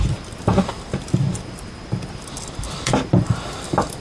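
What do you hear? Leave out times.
Irregular sharp clicks and snips, about eight of them, as side cutters and a small knife cut and pick at the glued rubber boot of a military cable connector, with light handling rustle between them.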